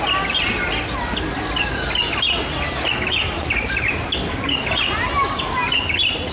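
Many small birds chirping and twittering together, a dense chorus of short calls, with people's voices murmuring faintly behind.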